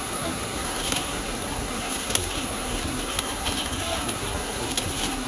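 Steady outdoor background: a low rumble with a faint steady hum, and scattered short, faint high ticks.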